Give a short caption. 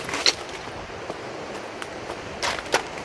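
Footsteps on rocks and beach pebbles.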